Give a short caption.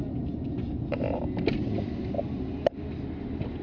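Steady low road and engine rumble inside a car rolling slowly at low speed.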